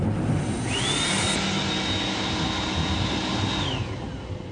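Built-in hand dryer of a Metro-North M7 railcar's restroom sink unit blowing: a high motor whine rises about a second in, holds steady, and winds down near the end.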